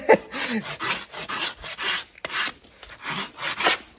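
Farrier's flat hoof rasp filing the hoof wall of a large Shire cross hoof in repeated back-and-forth strokes, about two a second, rounding and shaping the foot.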